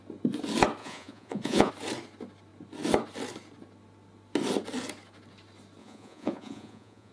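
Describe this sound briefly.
Whole spices dropped into a porcelain teapot, a string of separate clinks and knocks.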